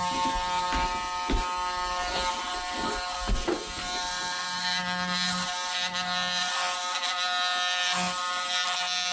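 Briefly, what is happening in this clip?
Electric hair clippers buzzing steadily while cutting hair, with a lower hum that comes and goes.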